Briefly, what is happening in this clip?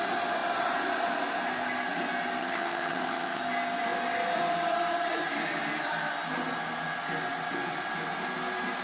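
CNC router running steadily.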